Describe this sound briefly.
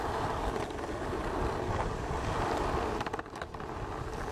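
Skateboard wheels rolling on asphalt, picked up close to the board.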